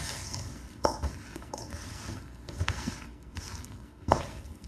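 A spoon stirring seasoned chunks of raw chicken and sweet potato in a stainless steel mixing bowl: wet, scraping stirring noise with a few sharp knocks of the spoon against the bowl.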